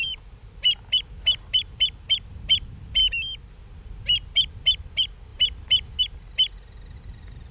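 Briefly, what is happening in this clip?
Shorebirds calling.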